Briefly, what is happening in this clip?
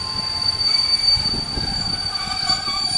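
PKP Intercity TLK passenger coaches rolling past the platform with a rumble from the running gear.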